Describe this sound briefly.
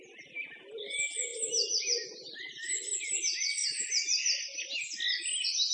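Small songbirds chirping and singing throughout, mostly quick runs of short, high repeated notes, with a fainter, lower sound coming and going underneath.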